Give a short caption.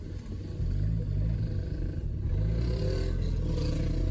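A Chevrolet A20 pickup's six-cylinder alcohol engine running as the truck drives, heard from inside the cab.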